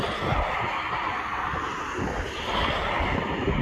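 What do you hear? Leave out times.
Jet engines of a Boeing 767 freighter running steadily as it rolls along the runway, with gusty wind buffeting the microphone underneath.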